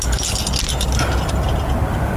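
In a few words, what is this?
carabiners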